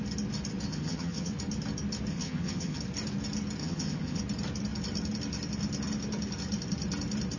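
Small battery-powered robotic toy fish swimming in a shallow glass dish of water, their motors giving a quiet rapid ticking over a low steady hum.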